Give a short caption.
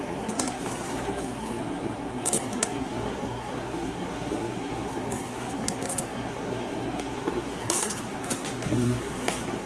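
Scattered small metal clicks and scrapes as a brass pin tumbler lock cylinder is taken apart by hand with a tool, its plug being worked out of the housing, over a steady low hum.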